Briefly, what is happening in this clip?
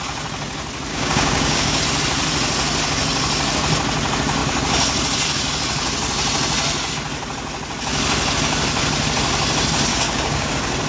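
Homemade band sawmill running steadily as its blade rips lengthwise through a teak plank.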